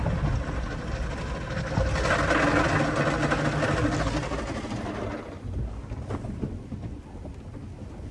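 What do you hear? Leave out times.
Automatic car wash tunnel heard from inside the car: water spray and spinning cloth brushes washing over the body.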